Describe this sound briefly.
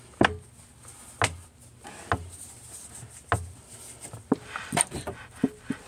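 Irregular clicks, knocks and rustling as a white glove is pulled onto a hand, with the arm bumping against the table and phone.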